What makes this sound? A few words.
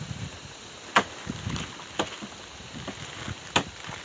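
tool strikes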